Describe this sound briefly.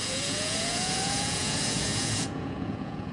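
Homemade axial-flow jet engine spinning up.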